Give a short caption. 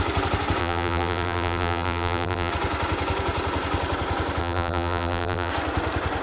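Engine idling steadily with a fast, even pulse that does not change throughout.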